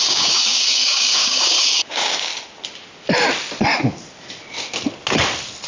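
A forest stream's steady rushing, cutting off suddenly about one and a half seconds in. Then dry leaves and twigs crackle, with a few sharp snaps and cracks, as a person pushes through undergrowth and grabs at branches.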